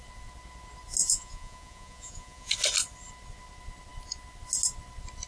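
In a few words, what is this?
computer keyboard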